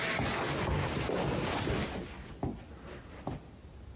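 A sharp click, then a few faint soft taps and shuffling in a small room, as people settle on a couch to start a video.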